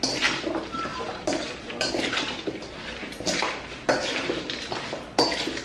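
Utensil clinking and scraping against a dish as seasoning is mixed into raw chicken: irregular sharp clinks, roughly every half second to a second, with a faint ring.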